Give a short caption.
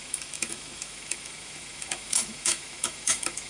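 Sharp metallic clicks from the buttons of a push-button combination padlock being pressed and worked under tension while decoding it.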